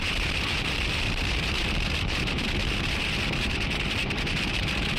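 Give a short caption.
Outboard-powered motorboat running steadily at speed, loud, with the rush of its churning wake and wind on the microphone.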